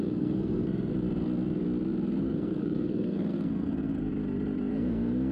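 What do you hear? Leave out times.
Dirt bike engine running under constantly changing throttle, revving up and falling back over rough trail, with a few brief drops where the throttle is shut off.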